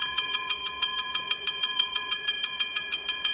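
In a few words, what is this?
crossing bell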